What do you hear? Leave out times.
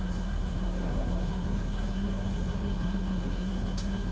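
Engine of a large work machine running steadily at a constant low drone.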